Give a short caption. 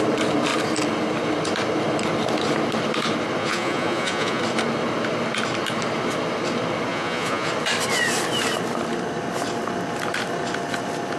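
Small screwdriver backing screws out of the underside of a Dell Latitude D430 laptop: scattered light clicks and taps of metal on the plastic case, over a steady low hum.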